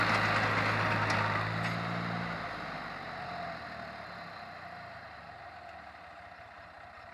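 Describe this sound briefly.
Fiat 480 tractor's diesel engine running steadily under load with the rotavator churning the soil behind it. The sound is loud and steady.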